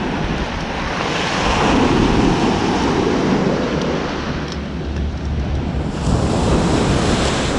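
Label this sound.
ocean waves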